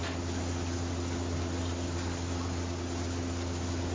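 Steady roar of a high-pressure gas wok burner under a wok of fried rice, with a constant low hum underneath.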